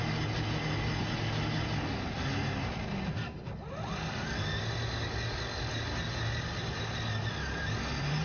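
Electric motor and geartrain of an RC scale crawler whining steadily as it drives, heard from a camera mounted on the truck. About three and a half seconds in, the sound dips briefly, then the whine rises again as the truck speeds back up.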